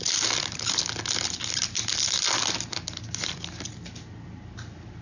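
A 2021 Topps Chrome baseball card pack's wrapper being torn open and crinkled by hand, a rapid run of crackling rustles that dies away after about three and a half seconds.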